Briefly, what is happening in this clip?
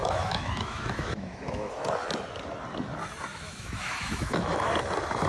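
Skateboard wheels rolling fast over a Skatelite-surfaced mega ramp, a rolling rumble broken by sharp clacks of the board.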